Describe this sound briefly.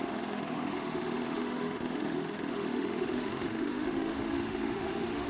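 1966 Johnson JH21-E 3 hp two-stroke outboard running in a water test tank, freshly tuned with new coils, points, condensers and spark plugs.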